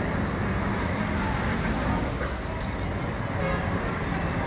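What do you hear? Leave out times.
Heavily loaded truck's diesel engine working under load as the truck drives slowly across a dirt yard. Its note rises and falls a little with the throttle.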